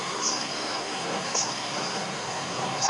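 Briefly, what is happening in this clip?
Insect calling outdoors.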